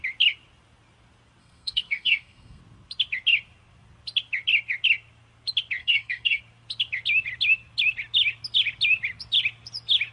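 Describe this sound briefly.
A bird chirping in quick bursts of short, falling notes.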